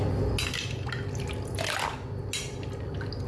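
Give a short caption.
Metal ladle scooping iced fruit drink from a plastic bowl full of ice cubes and pouring it into a plastic cup: about four short splashes of liquid.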